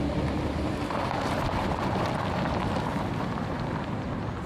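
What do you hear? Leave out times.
Car driving, heard from inside the cabin: a steady low engine and road hum with a faint, slowly rising tone.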